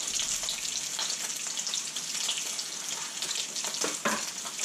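Silver perch pan-frying in oil, a steady sizzle full of small crackling pops, with one sharper crack about four seconds in.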